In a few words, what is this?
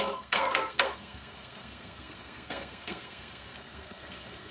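wok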